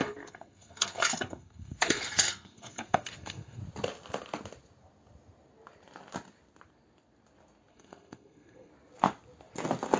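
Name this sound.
wringer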